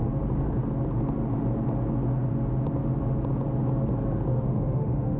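Steady low rumble of an e-bike ride heard on a bike-mounted camera: wind and road noise, with a steady low hum running under it.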